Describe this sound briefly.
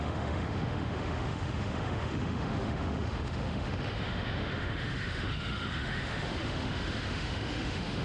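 Rental kart engine running hard through a racing lap, recorded onboard.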